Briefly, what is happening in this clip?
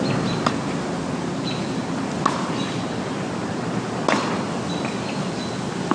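Tennis ball being hit with rackets and bouncing on a hard court during a rally.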